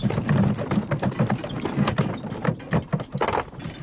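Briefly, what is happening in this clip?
Horses' hooves clip-clopping at a walk on stone paving, a dense, irregular run of clops.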